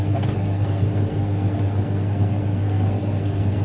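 Steady whirring hum of a kitchen appliance running, a low drone with a fainter higher tone held over it.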